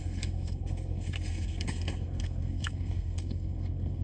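Close-up chewing and biting of a fried chicken sandwich, with scattered short clicky mouth sounds, over a steady low hum inside a car.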